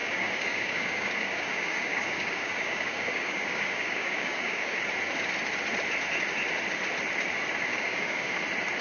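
Steady rush of flowing river water, an even hiss that does not change, with a steady high-pitched hum over it.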